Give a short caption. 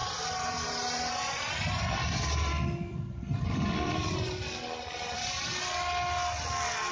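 SAB Goblin 500 electric RC helicopter in flight: the whine of its Quantum brushless motor and drivetrain with the swish of the rotor blades. The pitch rises and falls again and again as it manoeuvres and passes, and the sound drops away briefly a few times.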